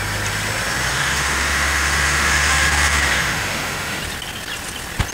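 A faint, distant engine hum that swells and then fades over about three and a half seconds. A single sharp click comes near the end.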